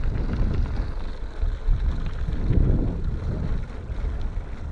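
Wind buffeting the microphone of a camera riding along on a bicycle, over a rolling, rattling rumble of tyres on a loose gravel road.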